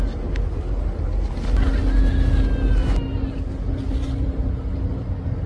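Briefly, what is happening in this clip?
A car engine idling steadily with a low hum.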